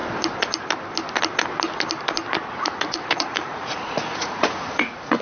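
Quick, irregular clicks as a hand-pump oil squirter is worked over the rocker arms and cams of a cylinder head, pre-oiling the valvetrain during assembly. The clicks thin out after about three and a half seconds, with one louder click near the end.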